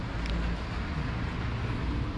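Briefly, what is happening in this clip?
A vehicle engine running steadily, a low continuous rumble under a broad hiss.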